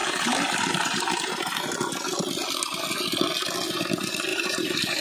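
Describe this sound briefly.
Hillside spring water running and splashing steadily.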